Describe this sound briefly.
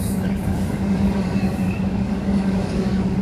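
Double-stack intermodal freight train rolling past: steady wheel-on-rail noise from the cars, with a constant low hum underneath.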